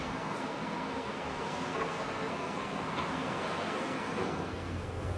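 Steady mechanical rumble of Panama Canal lock machinery: the electric towing locomotives (mules) working alongside a container ship in the lock chamber. A deeper, steady drone comes in about four seconds in and grows louder.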